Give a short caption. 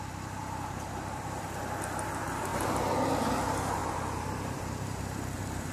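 Cessna U206G Stationair's piston engine idling with the propeller turning: a steady low drone.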